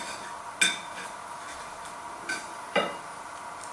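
Metal knife and fork clinking against a plate while cutting a pie: one sharp ringing clink just under a second in, then two more close together near the end.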